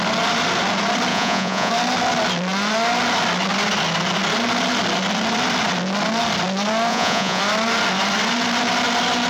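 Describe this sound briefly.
Toyota AE86 Corolla coupe doing donuts.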